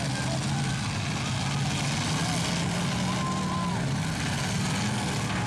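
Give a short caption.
Several demolition-derby pickup trucks' engines running and revving together, a loud steady rumble, with crowd voices mixed in.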